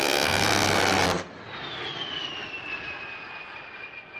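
A-10 Thunderbolt II's GAU-8 Avenger 30 mm rotary cannon firing one burst of about a second and a half, a deep steady buzz that cuts off suddenly. Then comes the whine of the jet's twin turbofan engines, slowly falling in pitch as it passes.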